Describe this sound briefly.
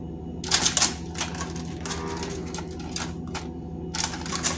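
A hand rummaging through frozen cherries in a thin plastic clamshell tub.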